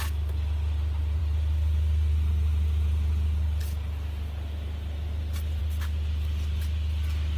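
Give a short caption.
Car engine idling: a steady low rumble that slowly swells and eases.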